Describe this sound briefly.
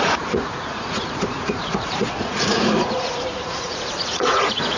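Water poured from a clay jug into a metal basin to rinse vegetables.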